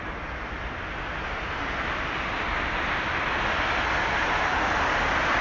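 Airbus A330-300 jet airliner rolling out on the runway after landing, its engines giving a steady roar that grows louder as the aircraft comes nearer.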